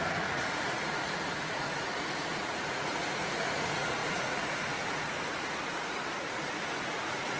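Heavy downpour: steady, hard rain falling on trees and puddled ground.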